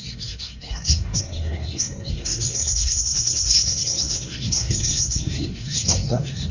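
Several caged sogon (brown-throated sunbirds) calling together with sharp high chirps. About two and a half seconds in one breaks into a fast, high trill lasting about two seconds, followed by a shorter trill.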